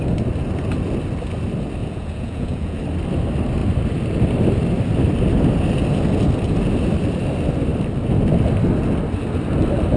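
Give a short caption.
Wind rumbling on the microphone of a camera riding on a Santa Cruz Tallboy LT mountain bike, over the steady rumble of its tyres rolling on a dirt trail.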